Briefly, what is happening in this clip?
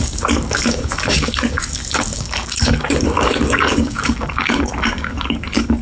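Close-miked slurping and chewing of cold naengmyeon noodles in broth.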